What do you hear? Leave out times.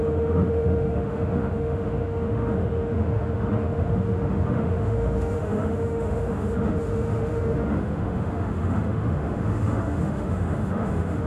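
Tokyo Monorail 2000 series train running, heard from inside the car: a steady rumble of the rubber-tyred train on its track beam.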